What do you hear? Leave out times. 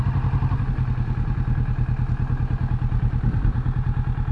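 Kawasaki Versys 650 motorcycle's parallel-twin engine running steadily as the bike is ridden at low speed.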